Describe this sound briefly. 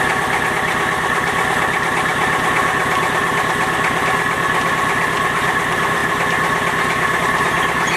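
Small stationary engine running steadily, driving a rice-grinding mill by a long flat belt as soaked rice is ground into wet batter for noodles.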